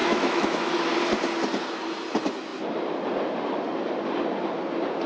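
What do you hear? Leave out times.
JR West 201 series electric commuter train running past, a steady hum over the rolling noise with wheels clicking over rail joints.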